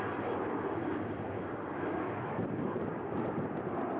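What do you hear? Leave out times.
Jet engines of an Airbus A330 at takeoff thrust as it climbs away just after liftoff.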